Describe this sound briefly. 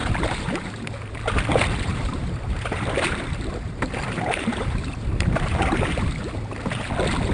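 Dragon boat crew paddling in unison.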